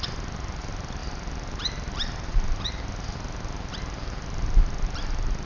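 A hand-held lovebird giving short, sweeping chirps, about six or seven of them at irregular intervals, while being spoon-fed.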